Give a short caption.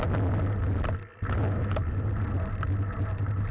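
Mountain bike being ridden on a trail, heard from a camera carried on the ride: steady wind rush and low rumble, with tyre noise and a few sharp knocks and rattles as the bike goes over bumps.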